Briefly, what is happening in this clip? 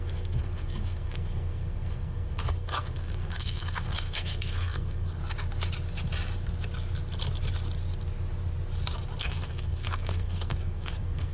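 Aluminium foil wrapped around a fountain firework crinkling and rustling under the fingers as it is handled, in irregular bursts of small crackles over a steady low hum.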